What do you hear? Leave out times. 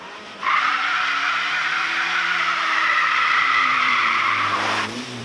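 1998 Saab 900 2.0 turbo in a burnout.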